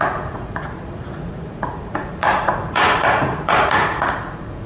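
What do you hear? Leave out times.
A spoon clinking and scraping against a small glass bowl as thick paste is stirred.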